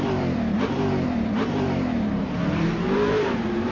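Car engine revving, its pitch climbing and dropping back several times in a row.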